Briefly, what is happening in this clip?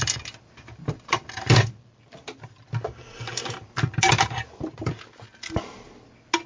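Irregular plastic clicks, knocks and metal tool clatter as a battery charger's plastic case and cord strain relief are pried apart with a screwdriver and pliers.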